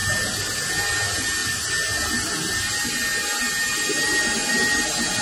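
Dremel rotary tool running steadily with a high whine, held with light pressure against brass plug prongs to polish off patina.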